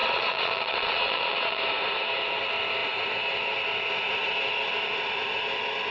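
HO scale model freight train rolling past on its track: a steady, quiet running noise of the wheels on the rails that slowly fades.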